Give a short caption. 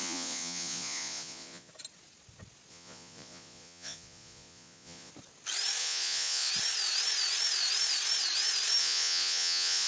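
Angle grinder grinding a spring-steel blade blank, its motor pitch dipping over and over as the disc bites into the steel.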